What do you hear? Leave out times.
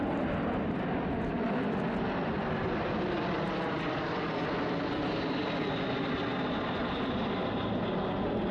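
A formation of Aero L-39 Albatros jet trainers flying overhead, their turbofan engines making a loud, steady jet noise with slowly shifting ripples.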